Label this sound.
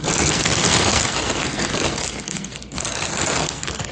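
plastic bag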